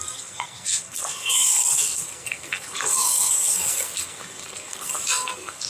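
Chicken masala sizzling and bubbling in an aluminium pressure cooker as it is stirred with a spatula, with short scrapes and knocks of the spatula against the pot.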